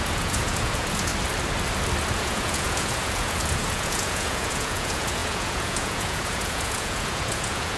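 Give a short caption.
Steady rain falling: an even hiss with fine ticks of individual drops, unchanging throughout.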